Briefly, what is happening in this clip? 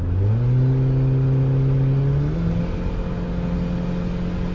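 Volkswagen Passat turbo wagon's automatic transmission kicking down under full throttle, heard from inside the cabin.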